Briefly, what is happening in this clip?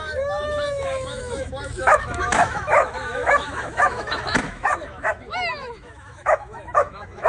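A dog yipping and whining in many short, high-pitched yelps that rise and fall in pitch.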